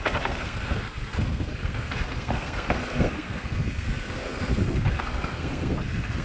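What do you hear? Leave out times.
Wind rushing over an action camera's microphone on a moving mountain bike, with the scattered knocks and rattles of a Canfield Brothers EPO hardtail riding over a rough dirt trail.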